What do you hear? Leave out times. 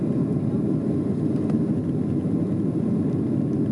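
Steady cabin noise of a Boeing 737-600 climbing after takeoff: its CFM56-7B jet engines and the rushing airflow, heard from inside the passenger cabin as an even, low rumble.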